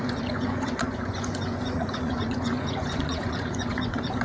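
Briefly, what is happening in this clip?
Fisher 55 12-volt electric trolling motor running with a steady hum, with water trickling and lapping along an inflatable boat's hull.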